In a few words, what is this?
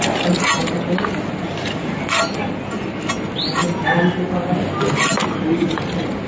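rooster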